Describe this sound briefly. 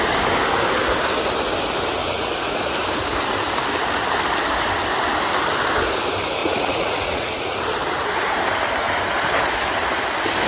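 A crowd of farmed fish thrashing at the surface of a pond in a feeding frenzy over thrown-in feed, making a continuous mass of splashing water.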